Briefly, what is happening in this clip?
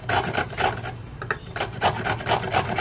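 A carrot is rubbed up and down against the metal face of a hand grater in repeated rasping strokes.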